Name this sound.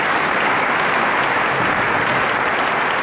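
audience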